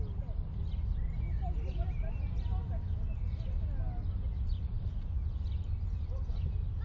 park ambience, distant traffic roar, omnipresent in Athens, heard on top of an abandoned fountain.
(Sony PCM D50, DPA4060)
Athina, Greece, 7 April 2016, 17:35